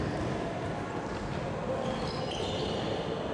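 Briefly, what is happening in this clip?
Basketball game sounds in a reverberant gym hall: the ball bouncing on the floor and scattered short high squeaks of sneakers on the court.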